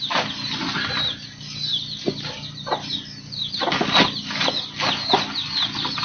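Chickens calling, many short high falling chirps one after another, while a plastic sack of powdered feed rustles as a hand scoops from it.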